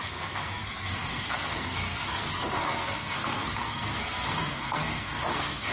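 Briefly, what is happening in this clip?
Manual chain hoists being hauled by hand: the chains clink and rattle in irregular clicks over a steady hiss.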